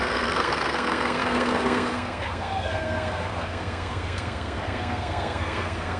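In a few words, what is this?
truck engine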